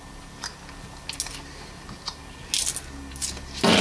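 Small steel screwdriver bits being pulled from the handle's bit magazine and set down on a hard tabletop. A few light metallic clicks are followed by a brief small clatter a little under three seconds in.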